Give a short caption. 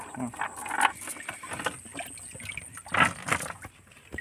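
A wet fishing net is hauled and worked over a wooden boat's water-filled hold: water splashing and dripping, with a run of knocks and clatters.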